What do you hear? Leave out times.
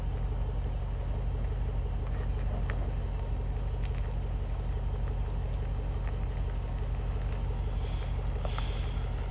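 A vehicle engine idling, a low, steady hum that holds the same pitch and level throughout.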